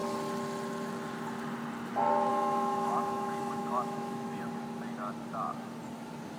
Muhlenberg College outside CA, West Chew Street, Allentown, PA, USA - Bell tower at 2 pm
recording of the 2 pm bells taken from across the street right outside the center for the arts on a cold and rainy day